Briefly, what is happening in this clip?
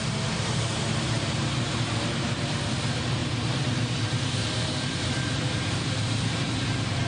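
Pacific National NR-class GE diesel-electric locomotives passing under power as they climb away up a gradient.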